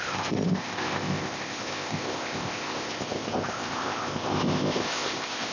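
Wind buffeting the microphone while moving downhill on skis, with the hiss and scrape of skis on packed snow. There is a single thump about half a second in, and the rushing swells louder near the end.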